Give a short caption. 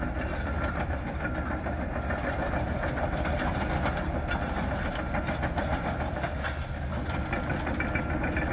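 Komatsu PC138USLC-11 excavator's 97 hp diesel running as the machine travels on steel tracks.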